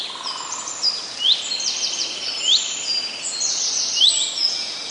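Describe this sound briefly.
Birds chirping.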